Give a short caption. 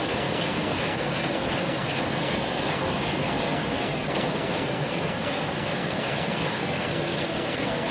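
Servo-driven square-bottom paper bag making machine running steadily at production speed: a continuous, dense mechanical clatter.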